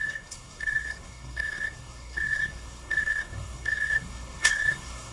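A single cricket chirping evenly, about four chirps every three seconds, each a short steady tone at the same pitch. One sharp click sounds near the end.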